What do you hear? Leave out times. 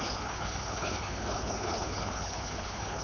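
Steady high-pitched trilling of crickets or other insects, over a low steady hum, with a handful of soft clicks scattered through.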